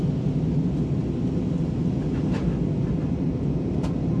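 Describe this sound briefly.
Steady low rumble of engine and airflow inside the cabin of an Airbus A320 airliner in descent, heard from a window seat.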